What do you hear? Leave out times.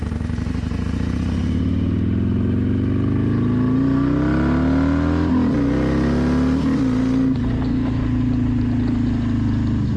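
Harley-Davidson Milwaukee-Eight V-twin through a Bassani mid-length 2-into-1 exhaust, with an S&S 475 cam, accelerating from a stop.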